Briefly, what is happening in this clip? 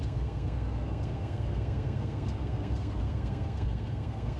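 Steady low rumble of engine and road noise heard from inside a vehicle's cab while driving at highway speed.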